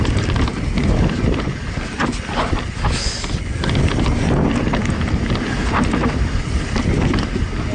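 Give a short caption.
Mountain bike ridden over a rough, rooty dirt trail: wind buffeting the microphone over the rumble of tyres on dirt.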